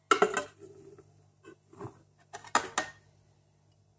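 Flour poured from a plastic container into the stainless steel bowl of a Monsieur Cuisine Plus food processor, with a few short clatters and knocks of the container against the metal bowl.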